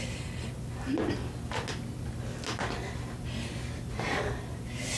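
Feet landing with a few short thuds on a wooden floor during side-to-side skater hops, about a second apart, with heavy breathing in between.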